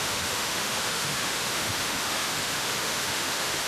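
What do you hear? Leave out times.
Water from a small waterfall pouring and splashing over a limestone ledge, swollen after a flood.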